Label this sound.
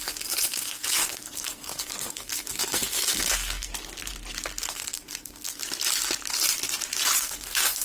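card pack wrapper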